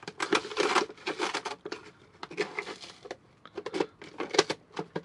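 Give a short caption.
Rice Krispies cereal tumbling and rattling inside a hand-turned plastic toy mixing cylinder, a dense, irregular pattering with two short lulls when the turning pauses.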